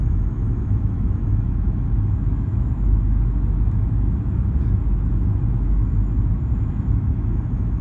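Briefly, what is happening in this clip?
Steady in-cabin noise of a Boeing 737-900ER on final approach: a low rumble of airflow and its CFM56-7B turbofan engines, with a faint high whine that wavers slightly in pitch.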